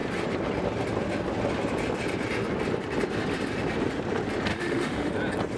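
Arcade cabinet rolling on its small wheels over pavement as it is pushed: a steady, loud rumble with constant rattling from the cabinet and wheels.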